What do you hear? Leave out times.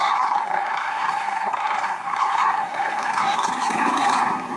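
A flock of sandhill cranes calling, many overlapping calls at once.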